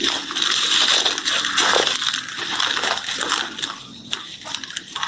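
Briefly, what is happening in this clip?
Leaves and branches rustling and crackling as someone pushes through dense undergrowth. It is a continuous brushing rustle with many small snaps.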